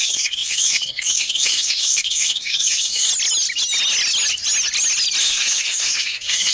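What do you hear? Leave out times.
A dense chorus of many small songbirds chirping and twittering at once: a mixed bird-lure recording of noisy small birds.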